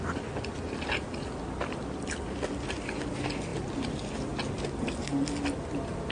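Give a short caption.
Close-miked chewing of a mouthful of rice, salted fish and raw leaves, with wet mouth clicks and small crunches throughout.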